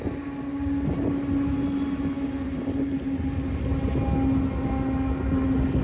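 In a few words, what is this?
freight train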